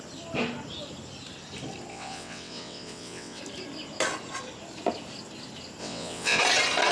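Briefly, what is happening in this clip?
Dishes and cutlery clinking and knocking now and then.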